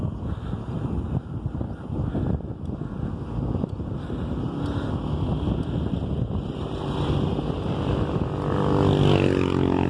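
Wind rushing over the microphone of a moving bicycle, with a motorcycle tricycle's engine coming up from behind and getting louder. It passes near the end, its pitch dropping as it goes by.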